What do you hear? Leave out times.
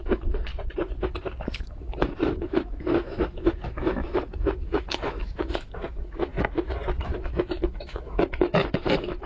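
Close-miked eating: chewing with small crunches and wet mouth clicks, in a dense, unbroken run, mixed with the scrape of fingers picking food off a plastic tray.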